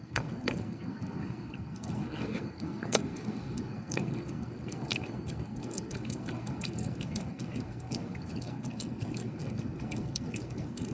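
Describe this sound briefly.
Small dog chewing and licking pieces of rotisserie chicken from a person's palm.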